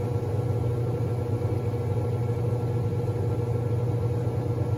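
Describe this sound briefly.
Brastemp Baby BLK20 top-loading washing machine in its spin cycle, the tub spinning at speed with a steady motor hum and whine.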